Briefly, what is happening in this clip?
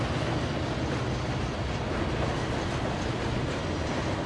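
Freight train rolling past behind diesel locomotives.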